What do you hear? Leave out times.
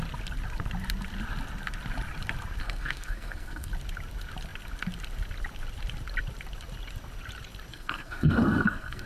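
Muffled underwater noise picked up through a GoPro's waterproof housing.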